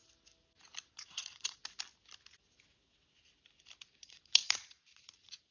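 Plastic housing parts of a Nokia 6100 phone being handled and fitted together: scraping and rattling for about a second and a half, then two sharp clicks a little before four and a half seconds in as a cover snaps into place.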